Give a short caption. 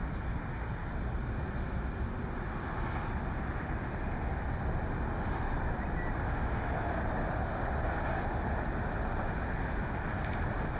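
Steady engine and traffic noise, an even din with no distinct events.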